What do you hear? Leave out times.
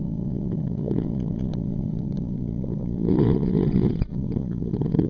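Muffled underwater sound picked up by a waterproof camera held below the surface.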